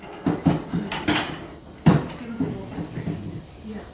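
Hollow knocks and clatter of a plastic toy basketball hoop being pushed and bumped over a wooden floor. There are several uneven knocks, the loudest about two seconds in.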